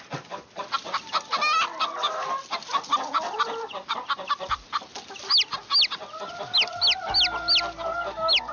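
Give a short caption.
Hens clucking with several long drawn-out calls.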